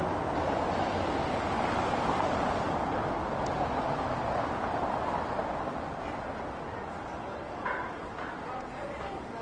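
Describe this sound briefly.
Busy old-town street ambience: a steady mix of passers-by talking and traffic going by.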